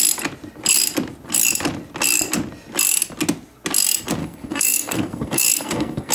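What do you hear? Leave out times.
Socket ratchet wrench clicking as it is swung back and forth to tighten a wheelchair's rear-wheel axle nut.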